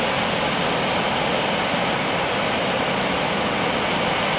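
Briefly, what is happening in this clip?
Airbus A350's Rolls-Royce Trent XWB turbofan engines at low taxi power: a steady, even jet rush with a faint high whine.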